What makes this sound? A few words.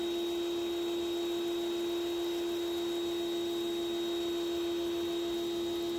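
pressure washer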